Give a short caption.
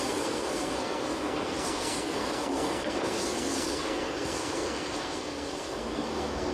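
Caterpillar 330F VA crawler excavator's diesel engine and hydraulics running steadily while digging.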